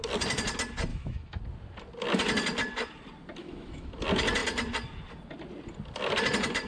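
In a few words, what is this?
lawnmower engine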